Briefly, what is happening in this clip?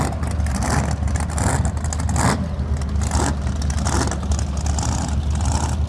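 Drag boat engines warming up on the water.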